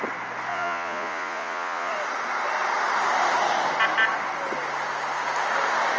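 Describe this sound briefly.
Traffic passing on a busy highway.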